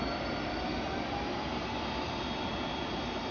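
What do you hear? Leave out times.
Twin turbofan jet engines of a Boeing 767-300 freighter taxiing: a steady jet whine over a rumble.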